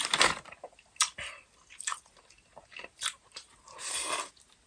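A plastic food wrapper crinkles briefly at the start, then a person bites into a bread bun and chews close to the microphone, with a few sharp mouth clicks and smacks.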